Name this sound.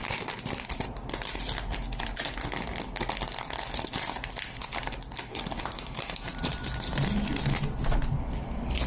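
plastic packet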